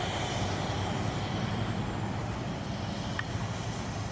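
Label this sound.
highway traffic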